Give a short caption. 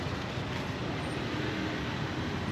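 Steady street traffic noise, engines rumbling as vehicles pass, with a few faint clicks.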